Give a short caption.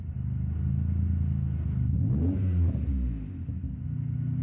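Mitsubishi 3000GT VR-4's twin-turbo V6 running through a modified exhaust with a 3" downpipe, pre-cat delete, STM resonator and Apexi N1 muffler.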